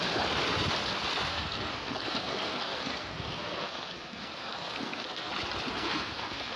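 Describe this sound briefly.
Shallow seawater lapping and splashing close by, with small waves washing against rocks in an uneven rushing wash of short swells.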